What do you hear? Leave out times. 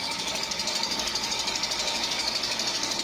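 A 2018 Cummins ISB 6.7-litre inline-six turbodiesel running on a test stand with a steady diesel clatter.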